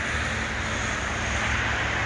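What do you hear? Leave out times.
Low diesel rumble of the approaching C-class locomotives C504 and C507, not yet in sight, growing steadily louder, with wind in the trees over it.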